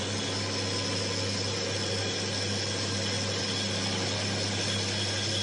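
Timken-type oil friction tester running steadily: its electric motor turns a test bearing against a lever-loaded block, giving a loud, even hum with a faint high whine over it.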